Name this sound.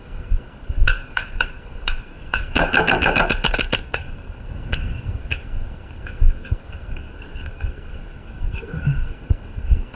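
paintball marker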